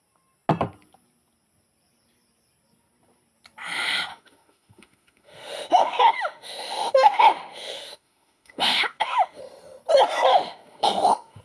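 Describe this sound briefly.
A man coughing and making short throaty vocal noises: single bursts early on.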